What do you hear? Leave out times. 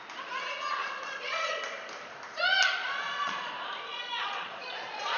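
A basketball is dribbled on a hardwood gym floor during play. Sneakers squeak in short, high-pitched chirps, with players' voices in a large echoing gym.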